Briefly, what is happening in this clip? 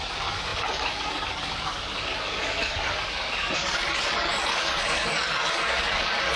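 Wet ready-mix concrete rushing down a mixer truck's chute, a steady rough hiss with the truck's engine running underneath.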